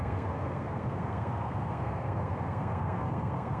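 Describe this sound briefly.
Steady outdoor background noise of traffic.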